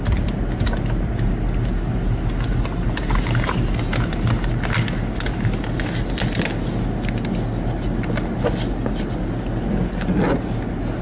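Light crackling and scattered clicks of plastic window-tint template film being handled and peeled away from wet glass, with one sharper click about five seconds in, over a low steady hum.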